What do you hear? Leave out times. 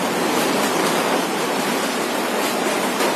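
Steady, even background hiss with no distinct sounds in it.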